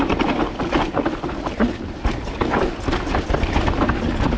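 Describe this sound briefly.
Mountain bike riding down a rough trail: continuous tyre rumble, rattling and clicking of the bike, with wind buffeting the microphone.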